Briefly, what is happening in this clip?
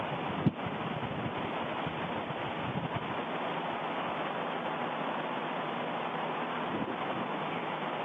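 Steady rushing noise of an erupting volcano.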